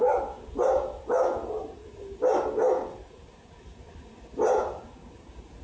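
A dog barking: seven sharp barks, mostly in pairs, the last about four and a half seconds in.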